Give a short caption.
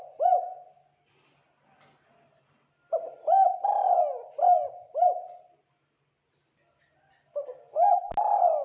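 Spotted dove cooing.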